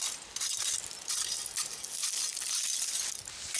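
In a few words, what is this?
digging tool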